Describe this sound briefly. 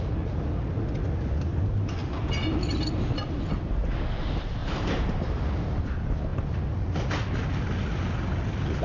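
Steady low workshop rumble with a few light metallic clinks and taps.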